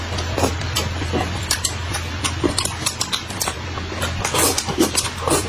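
Close-up eating sounds: noodles slurped and chewed, with short wet smacks and slurps that come thicker in the second half, over a steady low hum.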